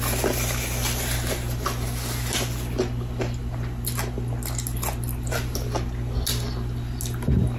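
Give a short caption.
Close-miked chewing and wet mouth smacks of a person eating saucy seafood boil, small clicks scattered through it over a steady low hum.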